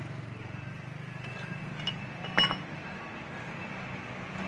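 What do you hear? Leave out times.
Scattered sharp metal clicks and clinks of a clutch holder tool and socket wrench on the Yamaha Mio's CVT clutch bell and centre nut as the clutch nut is worked loose.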